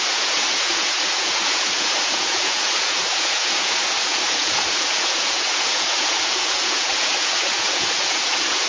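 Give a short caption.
Steady rush of water flowing down a creek's cascades, an even hiss that holds level throughout.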